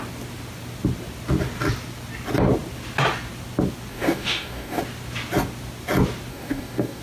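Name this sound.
leather knife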